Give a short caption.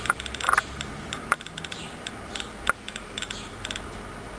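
Homemade Geiger counter clicking at random, irregular intervals, sometimes several clicks in quick succession, as its tube detects radiation.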